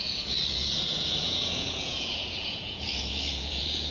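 Small gasoline engine of a home-built motorized wheelchair running steadily: a constant low hum with a hiss above it.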